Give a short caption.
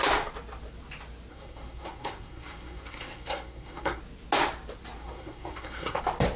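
Irregular sharp clicks and knocks, a dozen or more at uneven intervals, some louder than others.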